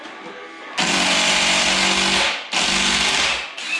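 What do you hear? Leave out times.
Impact wrench hammering as it loosens bolts on an engine.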